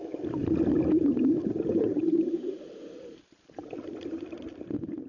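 Scuba diver exhaling through a regulator underwater: a low rumble of rising bubbles, in a long burst over the first half and a shorter one after a brief pause. The sound cuts off abruptly near the end.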